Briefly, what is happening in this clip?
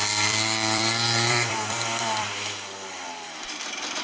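Suzuki RV90's small two-stroke single-cylinder engine revving, its pitch rising and falling over and over as the minibike is ridden.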